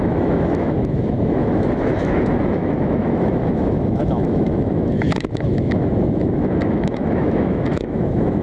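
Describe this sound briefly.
Wind rushing over the microphone of a camera mounted on a moving bicycle, a steady low rumble.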